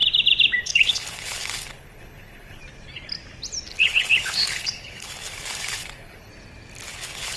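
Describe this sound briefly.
Birds chirping throughout, over a series of light clicks and taps as small wooden posts are handled and set in place.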